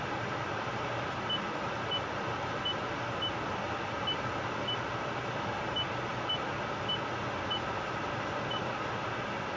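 Toyota Entune 2.5 touchscreen giving a short high beep for each key pressed on its on-screen keyboard, about a dozen beeps at an uneven typing pace, over a steady background hum.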